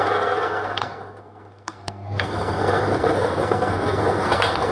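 Air-mix lottery draw machine's blower running, with ping-pong-style balls rattling around inside its three plastic chambers. The whirr dies away about a second in, a few sharp clicks come around two seconds, and it then starts again and runs steadily, with one louder clack near the end.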